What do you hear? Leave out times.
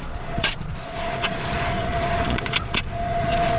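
Hammer tapping a self-tapping screw used as a punch to drive the pin out of a bicycle chain link.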